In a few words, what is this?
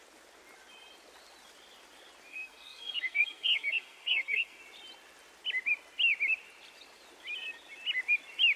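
bird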